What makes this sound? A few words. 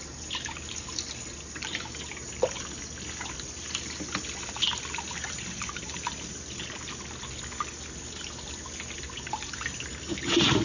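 wok scrubbing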